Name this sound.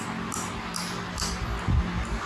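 monkey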